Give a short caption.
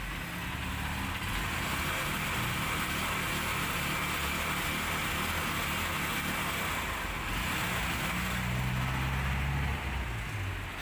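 Honda TMX motorcycle's single-cylinder four-stroke engine running at low speed as the bike pulls out, its note shifting up and down with the throttle, over street traffic noise.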